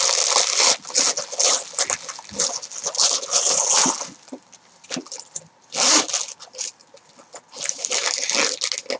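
Plastic packaging crinkling and crackling in irregular bursts as it is unwrapped by hand, with pauses between handfuls.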